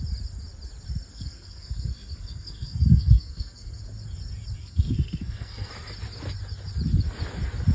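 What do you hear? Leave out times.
Outdoor grassland ambience: a steady high insect trill runs throughout, with irregular low rumbles of wind buffeting the microphone.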